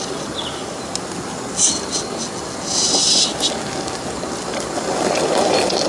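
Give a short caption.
An RC rock crawler working over rock: faint motor and gear whine with tyres scrabbling and small knocks.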